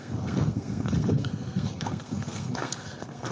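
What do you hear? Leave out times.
Footsteps crunching on loose railroad ballast stone, a run of irregular steps.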